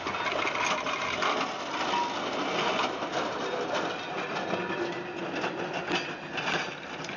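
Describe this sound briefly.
Electric streetcar 832 rolling past on steel rails, its wheels rumbling and clicking over the track.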